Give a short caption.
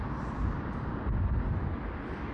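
Steady city traffic noise heard from a bridge.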